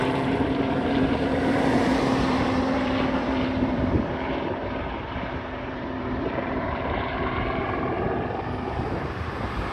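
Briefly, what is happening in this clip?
Single-engine light propeller airplane climbing out after takeoff. Its engine drone grows louder.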